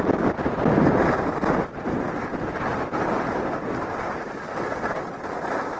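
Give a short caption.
Wind rushing over a helmet-mounted camera's microphone during a fast ski descent, mixed with the hiss and scrape of Atomic Theory skis on packed snow.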